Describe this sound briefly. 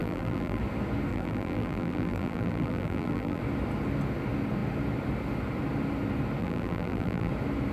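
Steady low hum of an idling vehicle, heard from inside a car.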